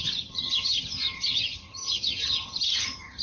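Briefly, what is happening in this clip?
Small songbirds singing in a rapid, continuous run of high chirps and trills over open pasture.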